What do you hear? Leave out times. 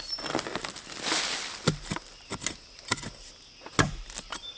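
Irregular knocks, cracks and rustles of bamboo shoots being chopped and dug out of the ground with a hand tool.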